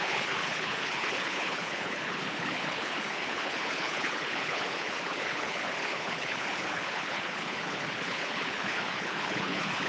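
Heavy rain falling in a steady, even hiss, with water pouring off a roof edge.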